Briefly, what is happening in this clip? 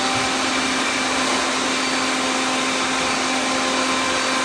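Many robot vacuums running at once: a steady, unbroken whir of hiss with several steady hum tones layered together.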